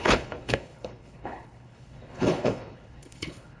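Glass candle jars with metal lids knocking and clinking as they are handled and set down on a table: a few scattered knocks, the loudest about two and a half seconds in.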